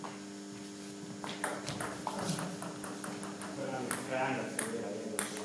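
Celluloid/plastic table tennis ball clicking off bats and the table during a rally: sharp, irregular clicks a few times a second that begin about a second in. A steady low hum sits underneath.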